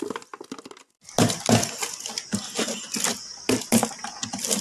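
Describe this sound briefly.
Dried cement crackling and cracking as a homemade cement flowerpot is worked free of its mould, with a plastic bottle crinkling as it is twisted out.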